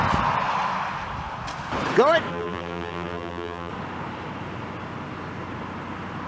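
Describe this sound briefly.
A U-Haul box truck towing a car trailer approaches and goes by with its tyres and engine running. As it passes, its horn sounds a rapid string of short toots.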